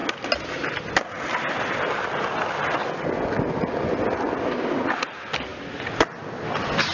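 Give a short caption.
Skateboard wheels rolling over a smooth skatepark floor, broken by a few sharp clacks as the board pops and lands during tricks.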